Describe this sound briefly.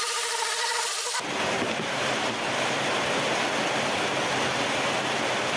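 Angle grinder fitted with a 40-grit sanding disc, sanding a rough cedar board, running steady and loud.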